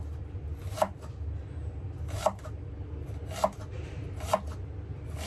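Knife chopping vegetables on a cutting board: six separate strikes at uneven spacing, roughly one a second.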